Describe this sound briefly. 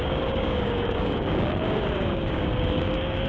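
Racing quadcopter's Cobra 2204 2300kv brushless motors spinning Dalprop 5040 three-blade props in flight.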